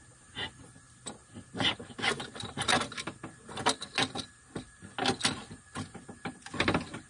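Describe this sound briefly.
Irregular clicks, knocks and rattles of a loose power-window regulator from a 2011 Buick Lucerne. The unplugged motor and its metal cable rail are being manoeuvred out through the inner door shell and knock against the door frame.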